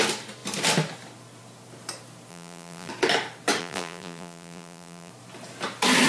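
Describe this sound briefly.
Clinks and knocks of a glass being set down and the plastic lid of a food processor being fitted.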